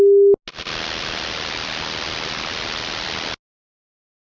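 A loud, steady test-card beep tone cuts off about half a second in, then television static hisses evenly for about three seconds and stops abruptly.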